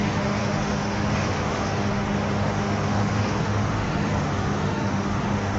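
Outdoor ambience: a steady low hum under a faint hiss, with a small songbird giving two quick runs of high chirps in the first half.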